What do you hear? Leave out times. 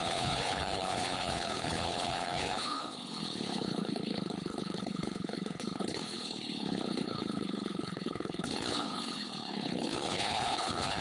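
A German-made two-stroke chainsaw cutting through a large log, running hard. Its engine pitch keeps dipping and rising as the chain bites and eases in the wood, with a few sharper swings in the later part.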